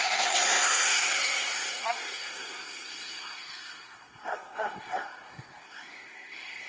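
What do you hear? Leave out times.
Arrma Typhon 6S RC truggy, its brushless motor geared down on a 12-tooth pinion, making two high-speed passes at full throttle.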